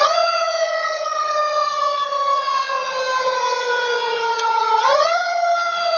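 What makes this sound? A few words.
siren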